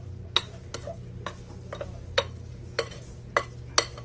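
Sharp light clicks, about two a second and unevenly spaced, from a plastic dough scraper knocking against a glass mixing bowl as sticky, soupy dough is worked loose and tipped out. A low steady hum sits underneath.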